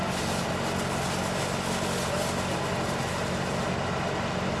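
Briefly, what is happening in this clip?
Steady low mechanical hum from a running motor, even in level throughout, with a faint haze above it and no distinct knocks or clatter.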